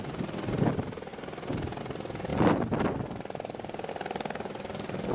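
Helicopter hovering low and setting down, its rotor and engine running steadily, with a fast, even rotor pulse in the second half. Gusts of rotor wash buffet the microphone about a second and a half and two and a half seconds in.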